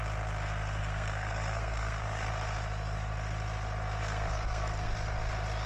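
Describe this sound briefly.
Steady low background hum like distant engines, with a few short, irregular low rumbles.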